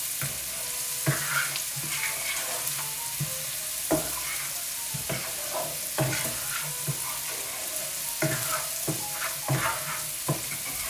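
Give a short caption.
Vegetables sizzling in oil in a nonstick skillet, stirred constantly with a wooden spatula.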